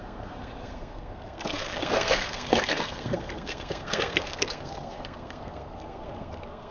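Hooked striped bass thrashing and splashing at the water's surface as it is drawn in against the rocks: a run of splashes starting about one and a half seconds in, easing off, then another bunch near the end, over a steady low rumble.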